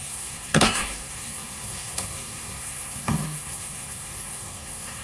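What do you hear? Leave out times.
Prawns and chopped tomatoes sizzling steadily in a hot frying pan.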